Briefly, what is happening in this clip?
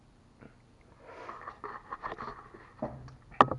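Eating noises from a man working through hot chicken wings: chewing and sniffing.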